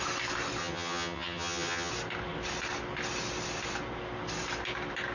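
Aerosol can of deep blue gloss spray paint hissing in a string of bursts of about half a second to a second each, with short pauses between and a few quick puffs near the end.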